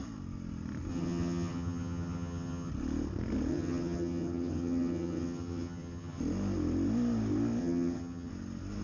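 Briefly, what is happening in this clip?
Dirt bike engine heard up close from on board, revving up and down over and over as it is ridden hard through mud, with short throttle-offs between the pulls.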